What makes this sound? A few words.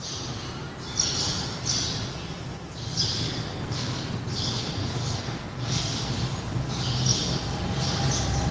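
bird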